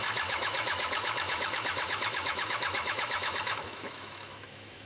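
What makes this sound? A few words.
diesel engine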